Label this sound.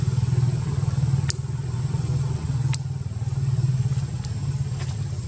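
engine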